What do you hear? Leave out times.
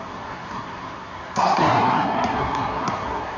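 Racquetball practice machine shooting balls.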